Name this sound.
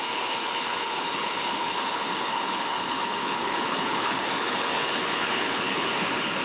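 vacuum cleaner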